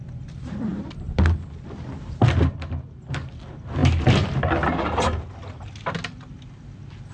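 Hollow snap-jacket piling tube knocking and thudding as it is handled and lowered into the water around a piling. There are a few separate knocks, then a denser clatter from about three and a half to five seconds in.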